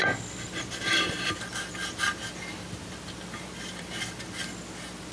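Crankshaft being fitted into a Briggs & Stratton Model 6B's aluminum crankcase: a metal clink at the start, then faint, scattered rubbing and scraping as it is worked into place.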